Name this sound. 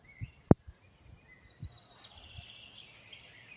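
birds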